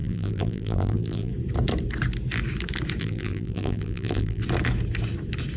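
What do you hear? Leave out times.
Clear packaging tape crinkling and crackling under fingertips as wet paper is rubbed off its sticky side, in dense irregular crackles.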